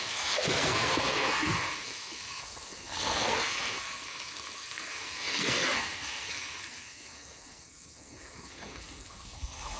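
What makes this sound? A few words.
ocean waves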